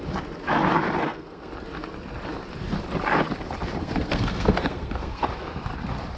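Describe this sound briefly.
Mountain bike riding down a rough dirt and rocky singletrack: tyres crunching over dirt, dry leaves and stones, with the bike rattling and knocking over bumps at irregular moments. Wind rumbles on the microphone underneath.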